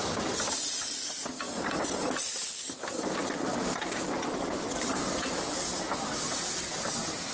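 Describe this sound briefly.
Miniature-gauge steam locomotive hissing steadily with escaping steam as it moves slowly along the track. Irregular clanks and clicks come and go through the first two-thirds.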